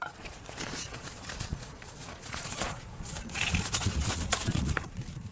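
Irregular rustling with light clicks and knocks from a person handling gear at the mesh netting of a walk-in bird trap.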